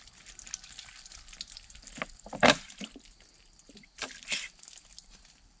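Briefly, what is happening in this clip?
Water from a plastic bottle trickling and dripping over hands as they are rinsed.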